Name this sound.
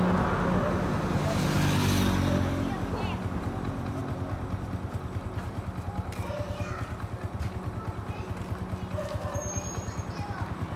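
motorcycle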